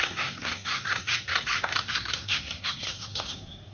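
Scissors cutting through a sheet of paper: a faint, quick run of short crisp snips, about five or six a second, that stops near the end as the strip comes free.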